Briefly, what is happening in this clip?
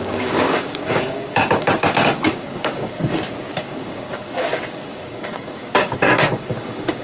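Scattered clicks and knocks in a small wooden cabin.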